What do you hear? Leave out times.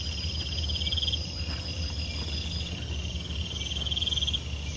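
Crickets and other insects calling outdoors.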